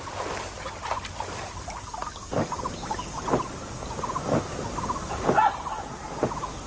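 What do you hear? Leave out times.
Marsh ambience of animal calls: scattered sharp chirps, clicks and short quick trills.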